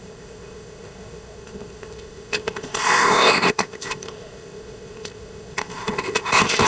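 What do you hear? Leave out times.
Guillotine paper trimmer at work: the plastic blade arm clacking up and down and slicing through a thin sentiment strip, with paper being shifted on the base. It comes as several short bursts of clicks and scrapes.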